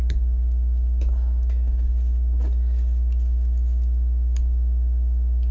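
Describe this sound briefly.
A few faint, light clicks of small 3D-printed plastic armature pieces being handled and slid onto wire, over a steady low electrical hum.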